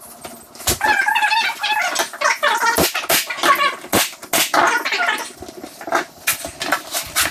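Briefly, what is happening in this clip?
Pneumatic brad nailer firing sharp shots while beadboard is nailed to a cabinet end panel.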